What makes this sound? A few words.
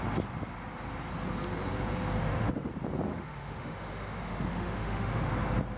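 crane engine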